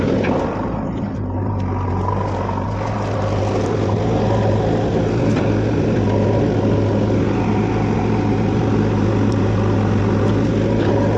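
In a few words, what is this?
backhoe loader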